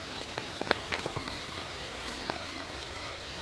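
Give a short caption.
Steady rain pattering on the tarp overhead, heard from underneath it, with scattered sharper drop hits.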